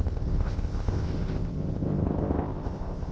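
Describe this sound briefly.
Heavy wind buffeting the microphone of a camera carried downhill at speed on a ski slope.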